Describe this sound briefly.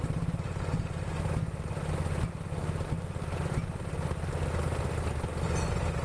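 Small vintage stationary engines running steadily, among them a Villiers engine and a Lister engine, with a low, even beat.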